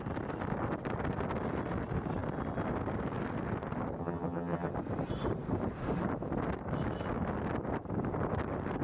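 A car driving along a road, heard from inside: steady engine and road noise with wind buffeting the microphone.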